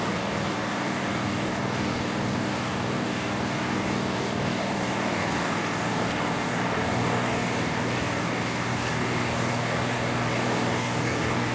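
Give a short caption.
Richpeace 12-head flat embroidery machine running, a steady mechanical hum with the fast, even beat of its needle heads stitching.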